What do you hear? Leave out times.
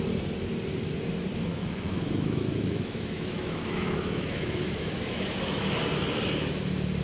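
Motor vehicle engines and road traffic running continuously, the engine note swelling and fading as vehicles pass or change speed.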